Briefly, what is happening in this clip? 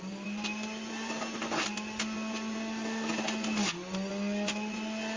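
Electric centrifugal juicer's motor running, its pitch sagging and recovering several times as pieces of ginger are pushed down the feed chute onto the spinning cutter.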